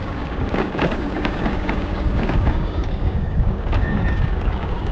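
Wind buffeting the microphone over a low rumble, with scattered knocks and rattles.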